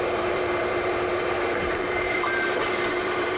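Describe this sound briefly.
Milling machine spindle running with a small drill bit, drilling a set-screw hole into a metal sleeve.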